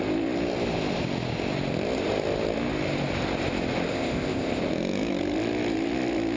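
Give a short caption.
Dirt bike engine revving up and falling back over and over as the rider works the throttle around a motocross track, heard up close from the rider's helmet.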